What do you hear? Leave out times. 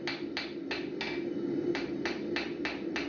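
Ball-peen hammer striking red-hot steel rod on an anvil.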